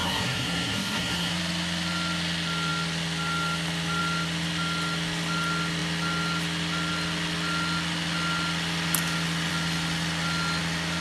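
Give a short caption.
Komatsu mini excavator's diesel engine running steadily while its travel alarm beeps over and over at an even rate as the machine tracks along.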